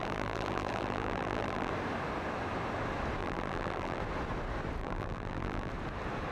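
Hurricane-force wind blowing, a steady, dense rushing noise with a low rumble of wind buffeting the microphone.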